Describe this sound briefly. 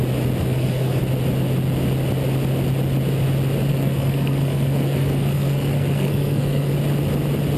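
Porsche 911's flat-six engine running at a steady pace under heavy wind and road noise.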